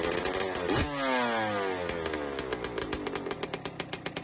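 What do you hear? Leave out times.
TM SMR 125 Fi 2021's fuel-injected two-stroke single-cylinder engine running through a Pro Circuit Shorty R304 silencer. It idles with a rapid popping beat, is revved in several short throttle blips, and the pitch falls back each time the revs drop.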